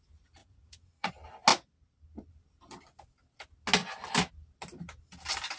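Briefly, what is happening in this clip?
Makeup palettes clicking and clattering against each other as they are sorted by hand in an open vanity drawer: scattered clicks and knocks.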